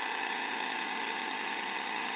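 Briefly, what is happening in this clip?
Hammer drill boring a hole into soft, powdery concrete with a masonry bit. The motor runs at a steady pitch under load.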